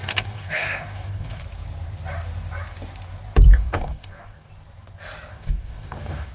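Handling noises inside a car: clicks and a short rustle as a plastic water bottle is passed over, then one heavy thump about three and a half seconds in and a lighter knock about two seconds later.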